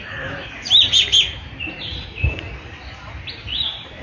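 Birds chirping: a quick run of three short chirps about a second in and another chirp near the end. A soft low thump comes about halfway.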